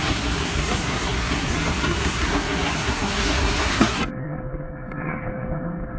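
Train running along the track, heard from aboard: a steady rumble of wheels on rail with a few clacks. It turns duller about four seconds in.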